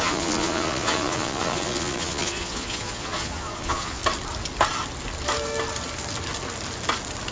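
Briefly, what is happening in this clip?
Eggs and chopped onion sizzling in oil on a flat iron griddle, with a metal spatula scraping and clacking against the plate as the eggs are chopped and stirred.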